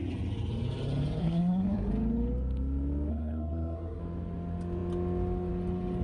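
Ferrari 488 Spider's twin-turbo V8 heard from inside the cabin, its revs climbing smoothly as the car accelerates, then levelling off to a steady cruise about two and a half seconds in.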